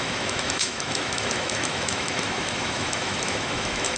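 Wood campfire crackling, with scattered small pops and one sharp loud pop about a second in.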